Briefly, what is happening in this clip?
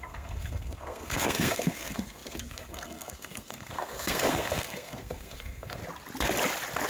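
Thin skim ice on open water being broken up: irregular sharp cracks and knocks of breaking ice, with splashing and sloshing water throughout and a few louder cracks along the way.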